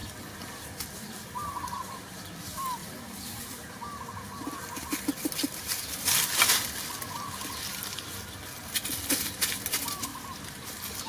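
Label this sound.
leaves rustling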